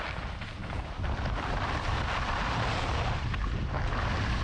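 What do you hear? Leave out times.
Wind buffeting an action camera's microphone while skiing downhill, a steady loud rushing that rises and falls with speed. Skis scrape and chatter on packed snow underneath it.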